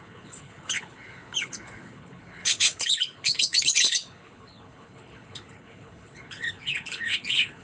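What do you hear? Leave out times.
Rosy-faced lovebirds calling.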